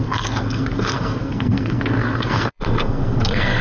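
Someone eating crispy hot wings: scattered crunching bites and chewing, with a low steady hum underneath.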